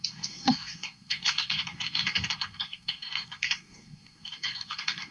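Typing on a computer keyboard: one sharp click a little under a second in, then runs of quick keystrokes, pausing briefly about four seconds in before a last short run.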